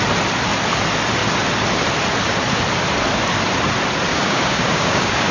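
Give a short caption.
Muddy floodwater of a swollen creek rushing steadily past.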